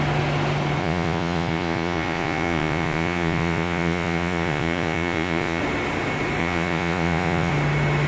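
Steady low hum and drone of a KTX high-speed train alongside the platform, with a thin high whine running through it. A faint high hiss comes in near the end.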